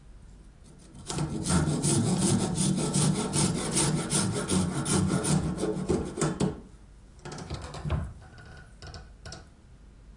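Fine-toothed handsaw cutting through a peeled round wooden stick in quick, even strokes, about five a second, starting about a second in and stopping near the middle as the piece is sawn off. Afterwards, faint handling sounds and a single small click.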